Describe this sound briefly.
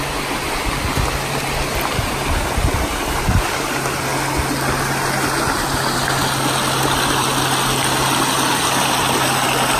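Creek water running and splashing over rocks and small cascades, a steady rushing noise, with occasional short low bumps on the microphone.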